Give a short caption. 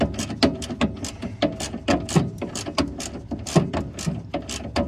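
Hand ratchet clicking in quick runs of strokes as it turns a bolt on a car's steering linkage.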